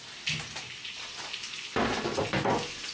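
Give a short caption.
Potatoes frying in butter in a pan.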